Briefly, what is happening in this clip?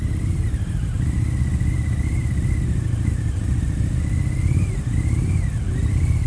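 Harley-Davidson touring motorcycle's V-twin engine running steadily while riding at low speed: a continuous deep rumble, with a faint wavering high whine above it.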